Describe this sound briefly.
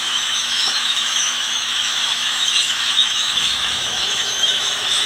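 Dense, steady chatter of a large flock of songbirds perched in bare treetops, countless calls blending into one continuous din.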